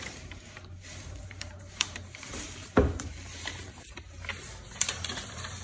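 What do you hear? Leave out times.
Handling noise of painted lace and newspaper.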